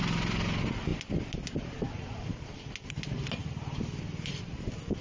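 A passing motor vehicle's low hum fades out within the first second, followed by scattered light metallic clicks and clinks.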